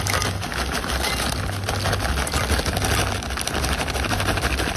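Potato chips poured from a foil bag into a glass bowl: a dense rustling clatter of chips sliding and dropping, with the bag crinkling.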